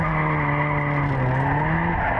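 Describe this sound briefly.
Supercharged Mazda MX-5 Mk1 four-cylinder engine revving hard, its pitch rising and falling again and again, over the screech of the rear tyres sliding as the car drifts.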